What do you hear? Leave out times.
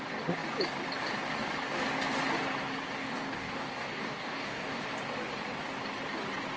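Coach bus engine idling with a steady hum under general outdoor noise.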